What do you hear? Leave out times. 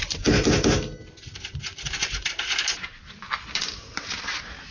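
Metal tools working a rusted rear lower control arm bolt loose.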